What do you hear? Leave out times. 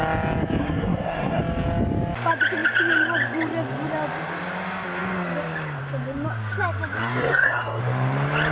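Rally car engines revving hard past the spectators, the engine note climbing through the gears and dropping on each shift and under braking, with some tyre squeal on the tarmac.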